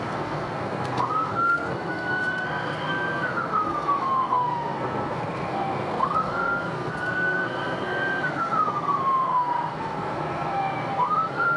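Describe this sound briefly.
Steady road and engine noise inside a moving emergency-response vehicle.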